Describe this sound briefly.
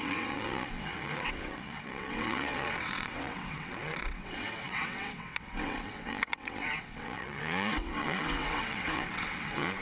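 Motocross bike's engine heard from the rider's helmet camera while racing, revving up and dropping again and again as the rider works the throttle and shifts. There are a couple of sharp knocks along the way.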